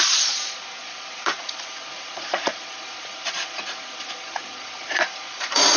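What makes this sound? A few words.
power drill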